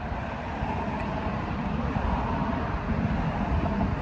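Wind buffeting the microphone, mixed with the noise of a car passing on the street, the noise slowly growing louder.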